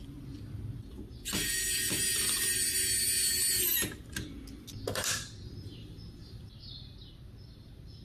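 A small power tool whirs at a steady high pitch for about two and a half seconds, stops, and is followed about a second later by a quick cluster of sharp clicks.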